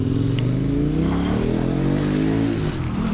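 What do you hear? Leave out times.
Motorcycle engine heard from the rider's seat.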